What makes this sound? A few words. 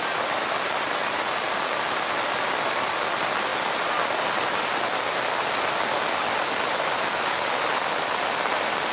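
rain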